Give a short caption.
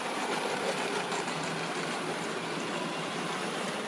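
Model railway locomotives running on the track: the whine of their small electric motors and the rattle and clicking of wheels over the rails.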